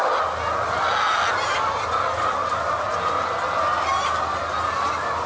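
A large flock of laying hens clucking and calling together in a dense, steady chorus of overlapping calls, over a low steady hum.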